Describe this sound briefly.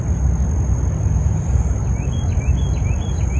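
Outdoor pond-side ambience: insects hold a steady high drone over a low rumble.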